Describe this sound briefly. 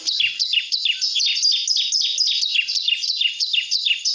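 Bar-winged prinia (ciblek) calls: a dense run of rapid high chirps and trills repeating almost without a break, with a few brief pauses. This is the ciblek lure call used to draw the birds in to glue-baited perches.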